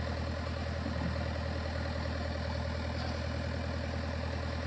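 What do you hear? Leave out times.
Heavy diesel machinery idling steadily, a low even engine hum with no revving.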